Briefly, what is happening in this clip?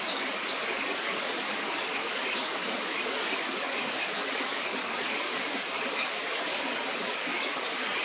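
Steady rushing of flowing stream water, an even hiss with no breaks, with a thin steady high tone over it.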